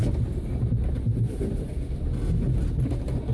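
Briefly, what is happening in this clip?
Off-road 4x4's engine running at low speed as it crawls over a rocky trail, heard from inside the vehicle as an uneven low rumble.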